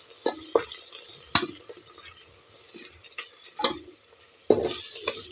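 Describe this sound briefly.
Onions and garlic-ginger paste frying in hot ghee in a pressure cooker pot, sizzling, while a steel ladle stirs and clinks against the pot.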